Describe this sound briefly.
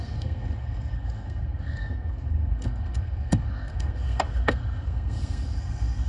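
Sharp plastic clicks and taps from fuses being worked with pliers in a car's interior fuse box.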